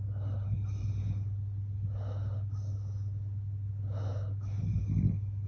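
A sleeping basset hound snoring softly, wheezy breaths coming about every two seconds, with a deeper, louder snore about four and a half seconds in. A steady low hum runs underneath.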